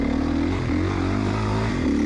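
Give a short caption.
Four-stroke single-cylinder dirt bike engine running on a trail ride, its revs rising and falling as it accelerates and backs off.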